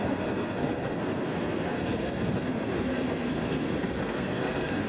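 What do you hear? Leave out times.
CSX freight train's covered hopper cars rolling steadily past, with a continuous rumble and clatter of steel wheels on the rails.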